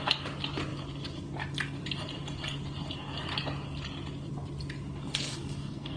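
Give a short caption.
Close-miked chewing of pizza.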